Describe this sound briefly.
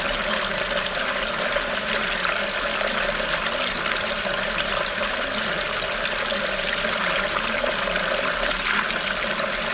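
Steady, unbroken running-water sound like a stream, holding one level throughout. It is the masking track of a subliminal recording, with the affirmations embedded beneath it.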